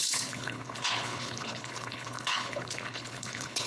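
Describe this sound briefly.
Metal tongs stirring and tossing spaghetti and shrimp in a simmering cream sauce in a skillet: repeated scrapes and clinks of the tongs against the pan over a low sizzle.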